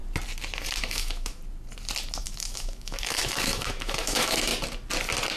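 Packaging crinkling and rustling as a block of frozen kefir is handled and turned out onto gauze, growing busier and louder about two and a half seconds in.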